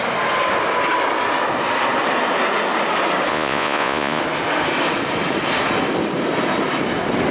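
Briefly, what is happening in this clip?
Airbus A350's Rolls-Royce Trent XWB turbofans at takeoff thrust as the airliner climbs out overhead: a loud, steady rush of jet noise with a faint whine that slowly falls in pitch.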